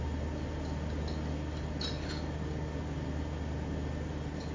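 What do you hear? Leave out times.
A metal spoon clinking lightly against a small glass bowl, about half a dozen scattered taps, as orange food-colouring liquid is spooned out over rice. Under it runs a steady low hum.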